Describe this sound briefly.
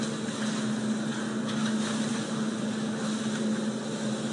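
Kokoreç (lamb intestines on spits) roasting over charcoal: a steady sizzle of cooking fat under a constant low hum, with a few sharp clicks and clinks scattered through.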